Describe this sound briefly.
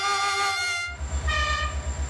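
Train horns sounding in long held blasts.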